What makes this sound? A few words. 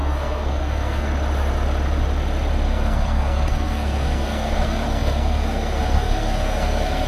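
truck engine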